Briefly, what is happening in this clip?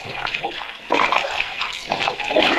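Oars of a rowboat dipping and splashing in the water, with dripping and trickling between the strokes.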